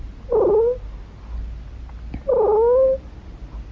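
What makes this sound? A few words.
dog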